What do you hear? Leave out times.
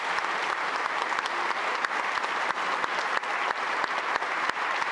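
A small crowd clapping, a steady dense applause that echoes in a large hard-floored hall.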